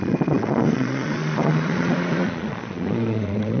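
Toyota Land Cruiser's engine revving as the SUV spins donuts on loose dirt. The engine note holds, dips about three seconds in, then climbs again.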